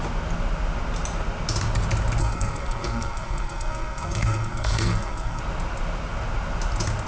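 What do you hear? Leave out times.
Typing on a computer keyboard: irregular runs of keystrokes with pauses, and a few louder key strikes, over a low steady hum.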